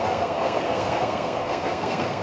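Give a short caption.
Keikyu electric train crossing a steel truss railway bridge.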